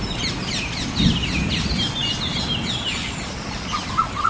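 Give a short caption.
Rainforest storm ambience.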